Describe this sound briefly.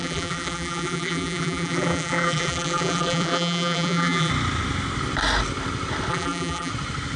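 Motorcycle engine running.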